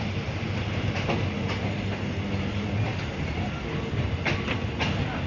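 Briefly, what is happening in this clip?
Diesel passenger train on the Thai Nam Tok line pulling out of the station, heard from inside an old third-class carriage.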